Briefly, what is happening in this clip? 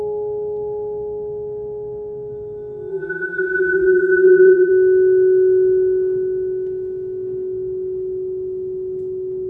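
Bowed vibraphone bars ringing in long, pure sustained tones: a low tone held throughout.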